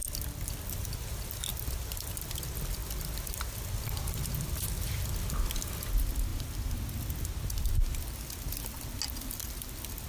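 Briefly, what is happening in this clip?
Wood campfire crackling.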